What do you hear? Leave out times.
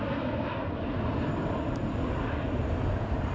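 Rolls-Royce Trent 700 jet engines of a Virgin Atlantic Airbus A330-300 at take-off thrust, climbing out overhead, with a whine that falls in pitch as it passes.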